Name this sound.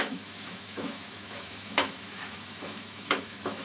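stir-frying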